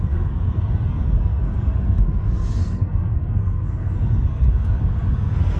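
Car driving along a street, heard from inside the cabin: a steady low rumble of road and engine noise.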